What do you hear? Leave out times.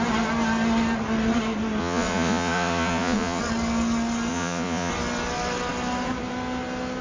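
A car engine at high revs, heard from inside the cabin.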